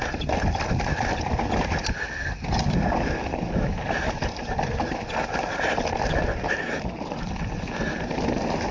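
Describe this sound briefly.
2018 Canyon Torque CF9 Pro full-suspension mountain bike riding down a rough dirt trail: steady tyre noise on dirt and rocks with irregular knocks and rattles of the bike over bumps, heard from a helmet chin-mounted camera.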